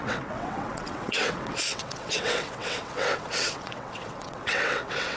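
A person gasping in short, irregular, strained breaths, about seven in quick succession.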